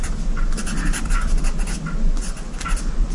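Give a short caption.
Prismacolor Premier coloured pencil scratching on the paper of a colouring book in many quick short strokes, faint and continuous.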